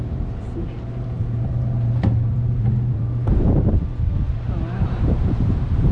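Wind buffeting the microphone in loud, irregular gusts from about halfway in. Before that there is a steady low hum.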